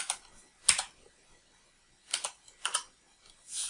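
Computer keyboard keystrokes: about six separate, unhurried clicks, a pair near the start, one about a second in, a pair around two and a half seconds and another near three seconds, as a number is typed into a field.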